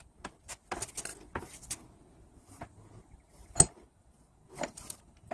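Bench vise being worked on a hydraulic timing-belt auto-tensioner: a run of short, light metallic clicks and knocks, with one sharp click just before four seconds in.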